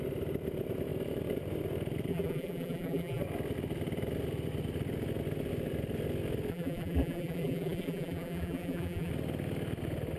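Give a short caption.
Dirt bike engine running at steady, nearly constant revs, with its note holding an even pitch.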